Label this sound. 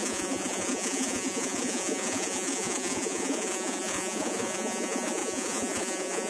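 corn sheller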